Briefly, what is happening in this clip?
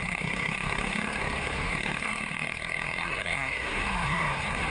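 Onboard sound of a stock clone go-kart's single-cylinder four-stroke engine (a Honda GX200 copy) running hard on a dirt oval.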